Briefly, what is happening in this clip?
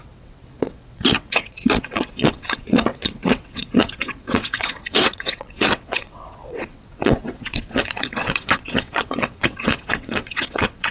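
Close-miked chewing of mushrooms in spicy sauce.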